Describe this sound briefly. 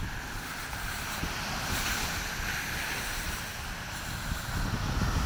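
Ocean surf breaking and washing up a sand beach, with wind buffeting the microphone.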